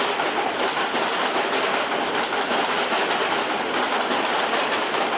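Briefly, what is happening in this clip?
Kawasaki R160B-1 subway cars running on an elevated steel structure, with steady loud wheel-and-rail noise.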